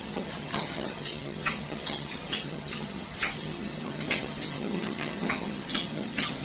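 Close-miked eating sounds: chewing and sharp, irregular mouth clicks and smacks as fried chicken drumsticks and rice are bitten and chewed by hand, over a steady low hum.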